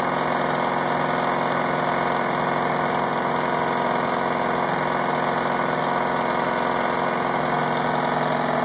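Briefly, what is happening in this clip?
Wilesco D16 toy steam engine running steadily under steam.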